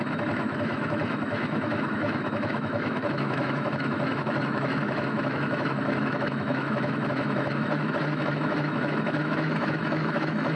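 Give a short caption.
LG washing machine motor, fed from a variable-frequency drive, starting up and spinning up a toothed drive ring that turns six small generators at once.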